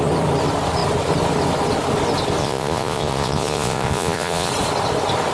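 Steady low drone of a running machine, with a brief scratch of a pencil drawing a line along a speed square on wood about three and a half seconds in.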